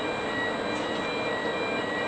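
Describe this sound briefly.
Steady, loud drone of running machinery.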